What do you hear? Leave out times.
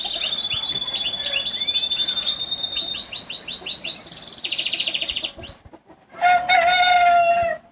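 Small songbirds chirping and trilling.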